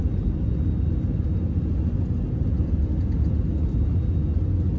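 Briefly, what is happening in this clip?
Airbus A321 heard inside the cabin during the takeoff roll and liftoff: a loud, steady low rumble of the jet engines at takeoff power and the airliner rolling down the runway. A few faint ticks sound at intervals.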